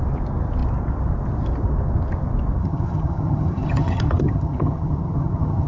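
Steady low rumble of wind and choppy water around a small fishing boat under way, with one sharp knock about four seconds in.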